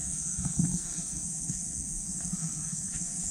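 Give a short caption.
Cicadas droning steadily at a high pitch, over a low rumble.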